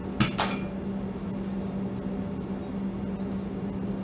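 Two quick sharp clicks close together about half a second in, as upholstery fabric is twisted and pulled tight over a chair seat by hand, over a steady low hum.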